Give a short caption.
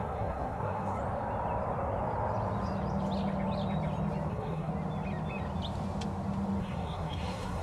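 Steady low outdoor rumble with faint steady hums, and faint high bird chirps now and then.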